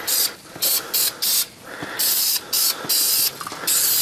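Aerosol spray can sprayed at a truck's front brake hub in a series of short hissing spurts with brief pauses between them.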